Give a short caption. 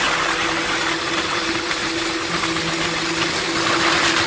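Steady helicopter cabin noise: the engine and rotor drone with a constant hum and rushing hiss, heard from inside the aircraft.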